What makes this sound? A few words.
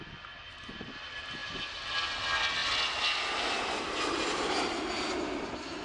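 jet airliner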